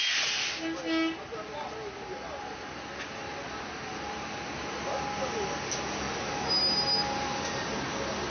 Soundscapes > Urban
Bus Station on Busy Tuesday
Recorded September 2, 2025.
talking, college, bus-stop